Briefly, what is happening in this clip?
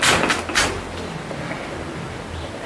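Trigger spray bottle misting water onto a palm.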